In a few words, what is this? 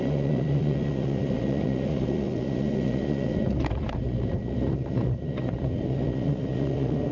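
turboprop aircraft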